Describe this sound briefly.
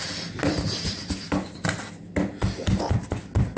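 Hands patting and pressing soft balls of sfenj yeast dough on a flour-dusted wooden board: a run of irregular soft taps and slaps.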